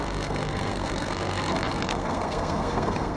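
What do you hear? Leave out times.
Old Dodge military truck's engine being started: a few clicks.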